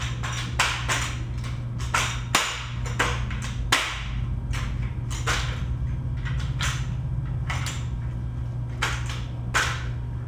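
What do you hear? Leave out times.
Exhibition drill rifle being spun and caught: a long run of sharp smacks as hands slap onto the rifle, irregularly spaced and sometimes in quick clusters, over a steady low hum.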